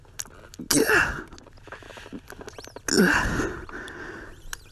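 A man grunting and blowing out hard twice, about a second in and again after three seconds, as he strains to push a fallen dirt bike off himself. Small knocks and rustling of brush between the grunts.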